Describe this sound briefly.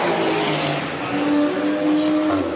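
Porsche 911 GT3 R race car's flat-six engine driving past at speed and pulling away along the circuit. The engine note shifts up and down in pitch several times.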